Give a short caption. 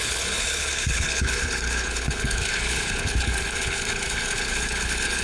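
Go-kart engine running as heard from on board, its pitch drifting up and down through the laps, over a low chassis rumble. Irregular low thumps and several sharp knocks from the kart.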